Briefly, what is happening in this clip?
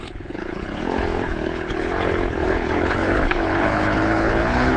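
Kawasaki KLX110 pit bike's small single-cylinder four-stroke engine running under throttle while riding over dirt.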